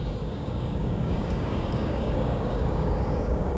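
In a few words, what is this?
rumble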